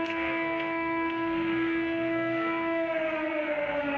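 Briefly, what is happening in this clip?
Air compressor giving a loud, steady whine with a clear pitch and overtones.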